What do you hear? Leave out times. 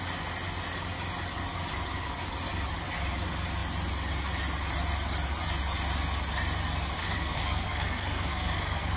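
1929 Ford Model A pickup's four-cylinder flathead engine idling steadily.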